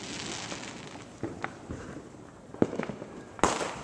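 Consumer fireworks going off all around. A crackling hiss fades over the first second or so, then come scattered sharp bangs, and a louder bang with a rushing hiss a little before the end.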